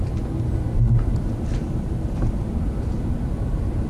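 Low, steady rumbling on the handheld camera's microphone as it is carried, with a soft thump about a second in and a few faint ticks.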